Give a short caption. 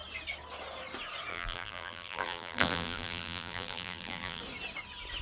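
A flock of young Fayoumi chickens clucking and chattering as they crowd in to feed.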